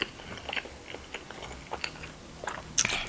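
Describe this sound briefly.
Close-miked chewing of a mouthful of naan with chicken saag: soft, wet mouth clicks at an irregular pace.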